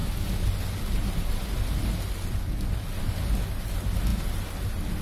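Heavy rain falling on a car's roof and windshield, heard from inside the cabin as a steady hiss over a low, even rumble.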